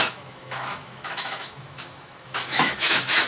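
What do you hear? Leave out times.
A string of short scrapes and rustles from hands working with a laptop's heat-pipe cooler.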